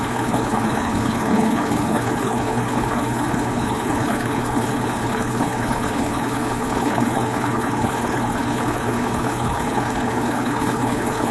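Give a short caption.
Super 8 movie projector running: a steady, unchanging mechanical hum and clatter from its motor and film transport.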